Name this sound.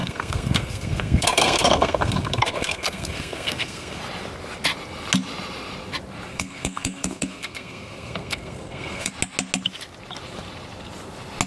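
hoof rasp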